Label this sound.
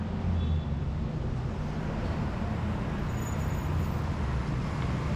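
traffic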